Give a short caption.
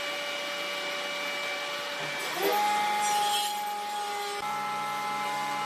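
A machine's electric motor running with a steady whine over a noisy hiss.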